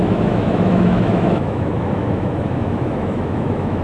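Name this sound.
jet engine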